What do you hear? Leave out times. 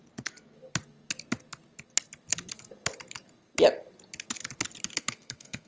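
Typing on a computer keyboard: a rapid, irregular run of keystrokes as a line of text is entered.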